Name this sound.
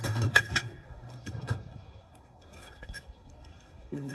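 washing machine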